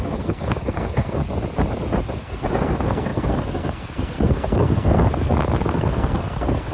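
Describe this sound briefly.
Wind buffeting the microphone on the open deck of a moving passenger ship, rising and falling in gusts, over the rush of water along the hull.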